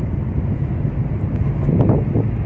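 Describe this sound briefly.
Car running noise heard from inside the cabin while driving slowly: a steady low engine and road rumble with an even hum.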